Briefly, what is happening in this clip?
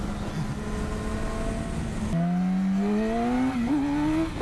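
Yamaha R6 inline-four engine at a steady cruise under wind noise.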